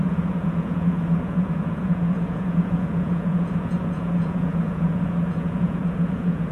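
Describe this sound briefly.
Sapporo Municipal Subway Tozai Line 8000-series train running steadily between stations, heard from inside the car: the even rolling hum of a rubber-tyred metro, with a faint steady high tone over it.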